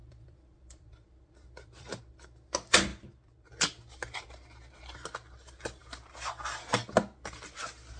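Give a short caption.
Hands opening a cardboard box and pulling a drone battery out of its plastic sleeve.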